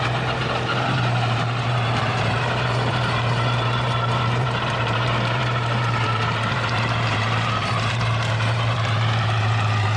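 Fiat 1000 DT tractor's six-cylinder diesel engine running steadily as the tractor pulls a tillage implement through the soil.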